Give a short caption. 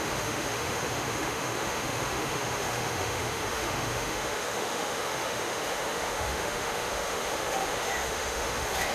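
Steady rushing outdoor background noise with a thin, high steady tone and a low hum that comes and goes.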